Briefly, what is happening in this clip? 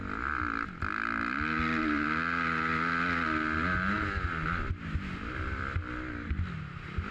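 2004 Honda CRF250R's single-cylinder four-stroke engine running hard round a motocross track, revving up and dropping off again and again as the rider opens and shuts the throttle.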